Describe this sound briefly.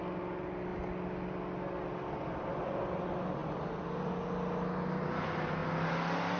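Ford Mustang 5.0 V8 exhaust droning at a steady highway cruise.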